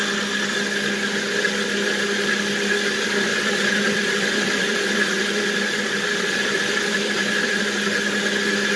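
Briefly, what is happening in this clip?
Countertop blender running steadily with a constant pitch, puréeing boiled orange peel with olive oil.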